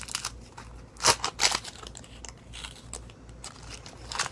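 Dum Dums lollipop wrapper crinkling as it is handled and peeled off the candy, in short irregular bursts, loudest about one and a half seconds in.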